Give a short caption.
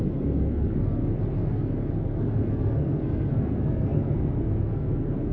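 Ferry engine running with a steady low hum under the rush of the churning wake.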